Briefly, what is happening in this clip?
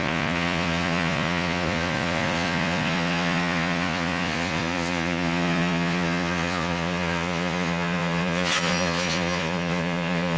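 Kubota B2601 tractor's diesel engine running steadily, driving the hydraulic timber crane.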